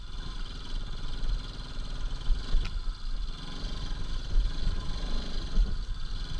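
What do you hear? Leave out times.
Bajaj Pulsar RS200's single-cylinder engine running at low speed over a rough dirt track, under a constant deep rumble from the bumpy ride.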